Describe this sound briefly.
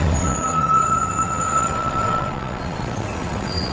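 Road traffic.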